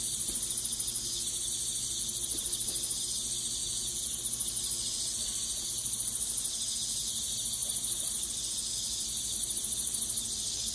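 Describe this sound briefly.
Insects chirping in steady, regular pulses, over a faint low hum.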